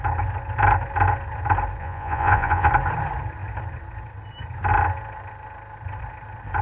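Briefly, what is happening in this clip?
Off-road 4x4's engine running as it drives a rough, wet forest track, picked up by a camera on the bonnet, with occasional sharp knocks from the rough ground.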